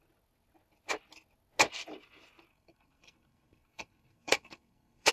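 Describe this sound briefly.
Sharp clicks and taps of a metal hemostat clamp on the washing-machine door latch's metal pin and plastic housing. They come unevenly, about eight in all, as the clamp grips and works at the rod that holds the latch through its spring.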